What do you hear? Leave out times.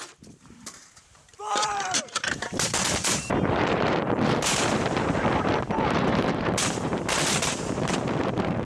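M252 81mm mortars firing.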